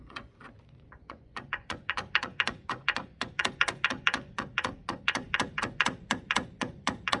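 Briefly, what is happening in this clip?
A hand tool working a stuck part on a mini excavator's track frame.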